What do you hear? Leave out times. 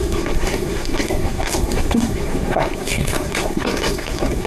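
Close-miked eating: a person crunching and chewing fried food, bites and chews crackling quickly one after another.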